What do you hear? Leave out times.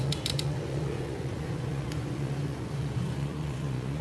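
Steady low mechanical hum of workshop machinery.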